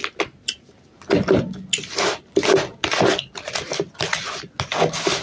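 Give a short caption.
Close-up chewing and crunching of a mouthful spooned from a plastic tub, with the plastic spoon scraping in the tub.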